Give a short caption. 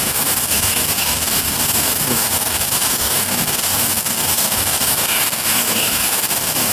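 Waterfall pouring into a pool: a steady, heavy rush of falling and splashing water.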